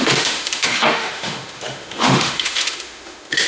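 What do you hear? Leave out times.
Rusty steel fuel filler neck clunking and scraping against the car's body as it is worked loose by hand and pulled out.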